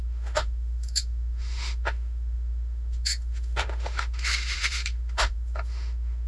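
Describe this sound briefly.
Small plastic and metal kit parts being handled on a workbench: scattered light clicks and brief rustles as pieces are picked up and set down, over a steady low hum.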